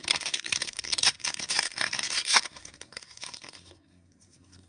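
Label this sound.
foil wrapper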